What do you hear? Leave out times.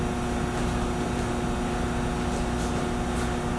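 Steady room hum, a machine drone with a few steady tones, typical of air conditioning or other building equipment.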